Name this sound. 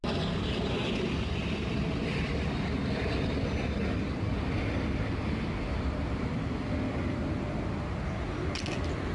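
traffic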